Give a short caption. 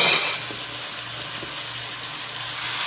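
Pork patties searing in oil in a hot cast iron skillet, a steady sizzle.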